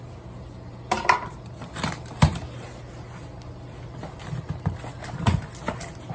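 A knife slitting the packing tape on a cardboard shipping box, then the cardboard flaps being worked open: scattered scrapes, rustles and sharp knocks, the sharpest about two and a half seconds in, over a low steady hum.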